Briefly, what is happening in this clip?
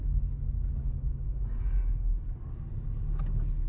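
Car cabin noise while driving with the window open: a steady low engine and road rumble.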